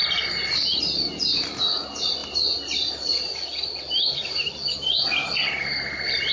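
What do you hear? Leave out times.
Many birds chirping and calling in quick short notes, over a steady high-pitched insect trill that runs on unbroken underneath.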